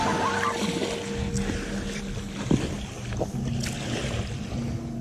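Wind buffeting the microphone over small waves lapping a sandy shore, a steady low rumbling noise.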